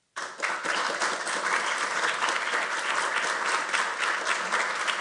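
Audience applauding: dense clapping that starts suddenly about a third of a second in and holds steady.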